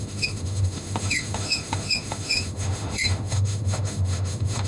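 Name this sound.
glass wiping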